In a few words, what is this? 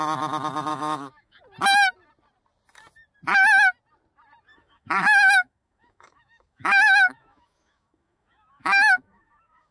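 goose call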